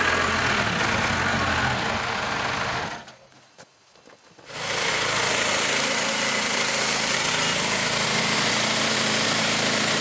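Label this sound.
band sawmill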